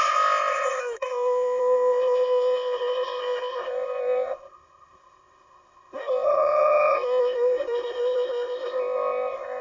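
Golden retriever howling: two long, steady howls with a slight waver, about a second and a half apart.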